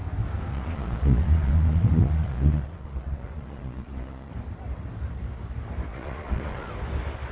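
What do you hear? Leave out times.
Wind buffeting the microphone with small waves washing onto a sandy beach.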